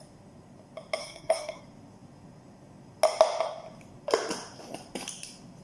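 Spice jar handled over a glass mixing bowl: a string of short, sharp knocks and clicks at uneven intervals, the loudest about three seconds in.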